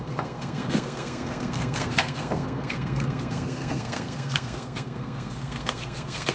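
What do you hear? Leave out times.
Hand work on an ice machine's auger and gear motor housing.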